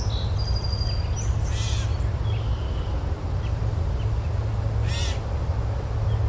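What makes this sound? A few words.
waterfall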